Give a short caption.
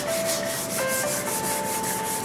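Sheet sandpaper worked by hand over the painted steel top of a metal cabinet in quick back-and-forth strokes, stripping old paint and rust.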